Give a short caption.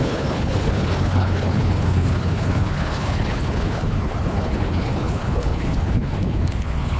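Car engine and tyre noise heard from inside the cabin while moving slowly in heavy traffic.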